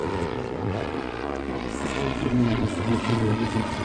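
RWD-5 vintage light monoplane flying past, its single propeller engine running with a steady drone.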